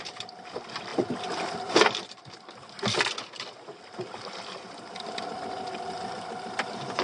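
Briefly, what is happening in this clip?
Water slapping against a small boat's hull, with sharp knocks and splashes while a hooked fish is played on a spinning rod and netted alongside.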